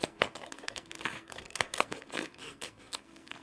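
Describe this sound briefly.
Thin plastic sock of a peeling foot mask crinkling and crackling in irregular bursts as it is handled and pulled onto a foot.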